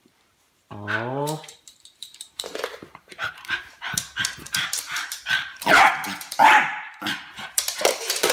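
Puppy barking and yapping at a lighter on the floor: a drawn-out pitched growl about half a second in, then a run of short yaps, with two loud barks about five and a half and six and a half seconds in and scuffling near the end.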